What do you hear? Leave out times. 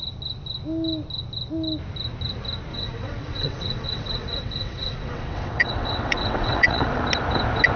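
Night ambience: crickets chirping in steady rapid pulses over a low rumble.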